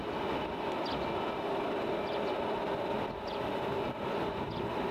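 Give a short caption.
F-22 Raptor jet engines idling on the ramp.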